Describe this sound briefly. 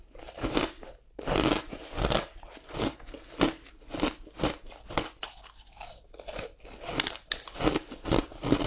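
Crushed ice being bitten and chewed close to a clip-on microphone.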